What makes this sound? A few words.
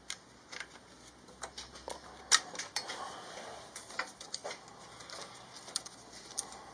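Allen key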